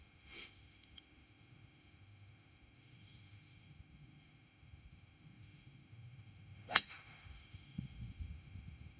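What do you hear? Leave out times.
A golf club striking a ball on a tee shot.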